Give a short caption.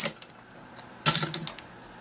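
Thin needle file rasping on a key blank held in an impressioning handle.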